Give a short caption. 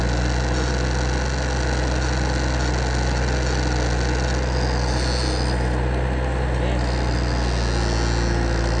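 A steady, loud low drone like an idling engine, with a higher whine that comes and goes several times.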